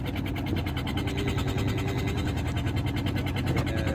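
A fishing boat's engine running steadily, with a fast, even chugging pulse.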